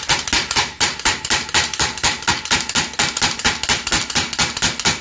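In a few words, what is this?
bullet puller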